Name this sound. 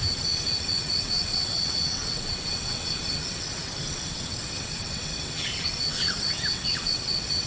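insects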